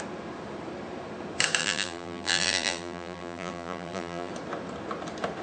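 Rotary selector switches on a Hickok 600A tube tester being turned by hand, clicking through their detents. There are two quick runs of clicks, then scattered single clicks.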